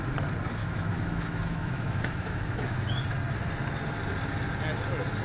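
Electric countertop blender motor running steadily as it blends a fruit shake. Partway through there is one sharp click, followed shortly by a brief high chirping.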